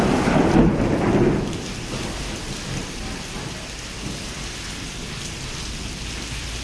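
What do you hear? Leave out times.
Heavy rain falling steadily in a thunderstorm.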